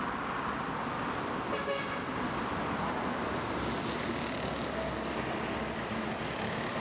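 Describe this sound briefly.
Steady urban road traffic noise, vehicles running and passing.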